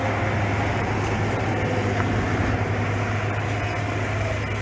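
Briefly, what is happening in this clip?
Tractor engine running steadily as it drives along a lane pulling a disinfectant sprayer.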